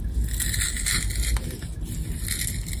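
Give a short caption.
Metal garlic press crushing a raw garlic clove.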